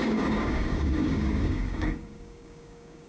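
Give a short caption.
Off-camera kitchen handling noises.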